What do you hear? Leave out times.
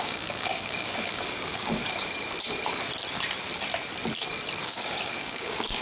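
Irregular crinkling and crackling of a foil potato-chip bag being rummaged, mixed with the crunch of potato chips being chewed by a small child.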